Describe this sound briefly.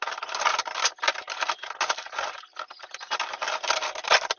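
Rattling, clicking and scraping of a plastic spin-dryer housing and its parts as they are handled and fitted back together.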